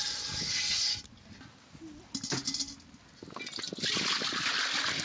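Water poured from a metal vessel into an aluminium cooking pot, a splashing trickle that swells loud in the last second and a half. It follows about a second of rough scraping and rubbing with a few clicks between.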